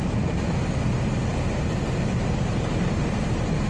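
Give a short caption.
Steady low drone of a Scania R440 truck's engine and tyres on the road, heard inside the cab while cruising at highway speed.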